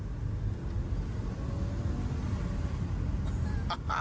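Cabin sound of a Volkswagen accelerating in sport mode: a steady low engine and road rumble with a faint rising engine note, and a short, brighter burst of sound near the end.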